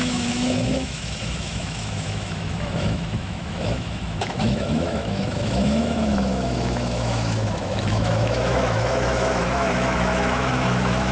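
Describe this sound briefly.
Lada 2107's four-cylinder engine driven hard, its revs rising and dropping again and again.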